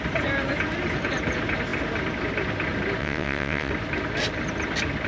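Safari vehicle's engine running steadily, with faint voices underneath and two short clicks near the end.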